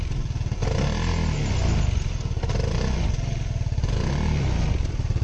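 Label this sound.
scooter engine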